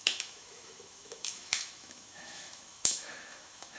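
About six sharp metallic clicks and snaps from snap-ring pliers working a snap ring into the bore of a Nissin rear brake master cylinder. The loudest click comes about three seconds in.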